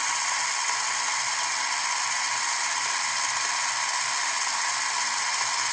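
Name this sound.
toy motor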